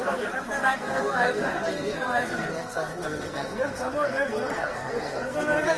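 Several people talking at once: overlapping chatter with no single voice standing out.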